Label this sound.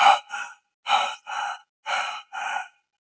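breathing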